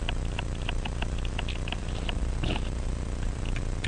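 Small, irregular clicks, several a second, of a watchmaker's screwdriver turning a screw out of the top plate of an 1880s Illinois full-plate pocket watch movement. One sharper click comes near the end, with a steady low hum underneath.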